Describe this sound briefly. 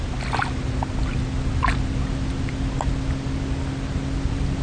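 Water lapping and small splashes around a fishing boat.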